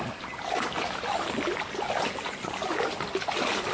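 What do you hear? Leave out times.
Legs wading through shallow river water, a steady run of uneven splashes, with water swishing around the inflatable kayak as it is towed along.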